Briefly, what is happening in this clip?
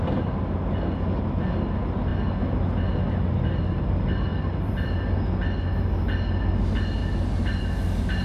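GO Transit MP40PH-3C diesel locomotive pulling a commuter train into a station.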